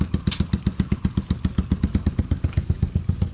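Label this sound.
engine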